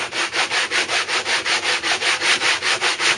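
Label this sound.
sandpaper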